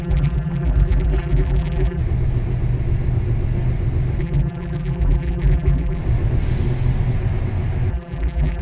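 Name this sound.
water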